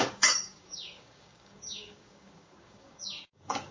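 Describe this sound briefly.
Steel ladle stirring turkey berries, tomatoes and shallots in a metal pot, knocking and scraping against the pot in irregular clinks.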